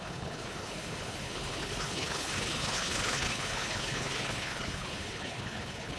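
A train passing close by: a steady rumble that swells to its loudest about halfway through, then slowly eases off.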